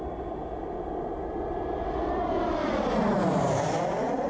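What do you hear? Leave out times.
Kingtech K80 G2 turbine of an RC model MB-339 jet making a low pass: a steady jet roar and whine that grows louder as the jet approaches.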